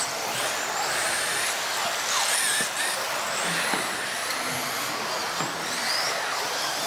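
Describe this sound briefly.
Several radio-controlled off-road model cars racing on a track, their motors making many overlapping high-pitched whines that rise and fall as they speed up and slow down, over a steady hiss.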